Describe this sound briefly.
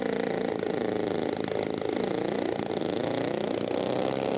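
The two propeller engines of a small twin-engine unmanned aircraft running together, their pitch wandering up and down as the throttle changes during taxiing.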